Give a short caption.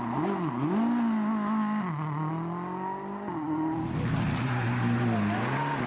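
Rally cars taking tarmac hairpins one after another, about three passes, each engine revving hard, dropping with quick gear changes and rising again as the car accelerates out of the bend.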